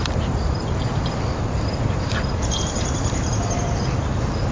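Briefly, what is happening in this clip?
Outdoor ambience: an insect chirping over and over in short high notes.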